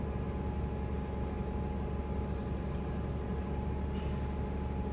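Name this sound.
bus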